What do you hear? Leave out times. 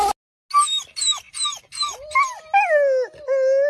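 A canine giving a quick run of short yips.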